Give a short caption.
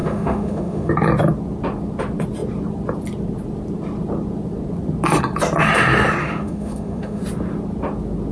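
Close-up wet mouth sounds of a person licking and sucking his fingers after eating.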